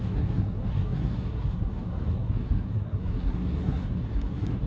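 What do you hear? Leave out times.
Wind buffeting the microphone of a bicycle-mounted camera on the move: a steady low rumble.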